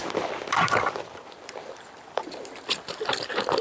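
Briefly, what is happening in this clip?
Spinning reel being wound in irregular spurts as a metal jig is worked, with sharp clicks and rustle from gloved hands and gear.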